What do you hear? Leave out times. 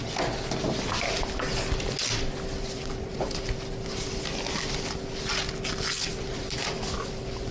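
Paper forms being handled and leafed through, in short rustles and crackles.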